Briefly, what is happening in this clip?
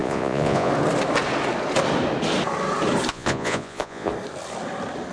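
Skateboard wheels rolling on concrete.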